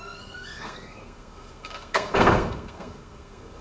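A squeak rising in pitch for about a second, then about two seconds in a sudden loud thump with a rustling tail lasting under a second.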